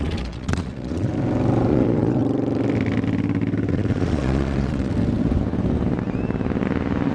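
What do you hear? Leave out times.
Cruiser and touring motorcycles riding past one after another at parade pace, engines running loud and steady.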